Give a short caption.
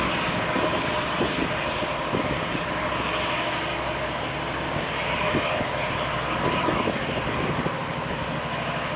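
Wind buffeting the microphone in gusts over a steady mechanical drone with a faint hum from the passing cruise ship.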